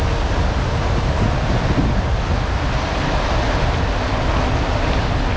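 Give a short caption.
Steady wind rumble on the microphone of a camera riding on a moving mountain bike, with the hiss of tyres rolling over a gravel path.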